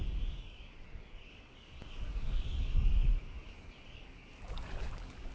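Wind gusting on the microphone, a low buffeting rumble that swells and fades, over a steady high hiss. About four and a half seconds in, the sound turns to a rougher rush of waves breaking.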